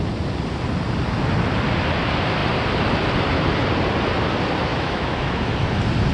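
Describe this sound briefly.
Ocean surf breaking and washing up a stony beach: a continuous rush that swells several times as waves come in.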